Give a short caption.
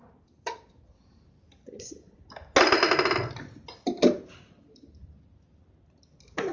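Handling noises while cables and plastic-wrapped parts are connected to a vacuum-pump machine: scattered clicks and knocks.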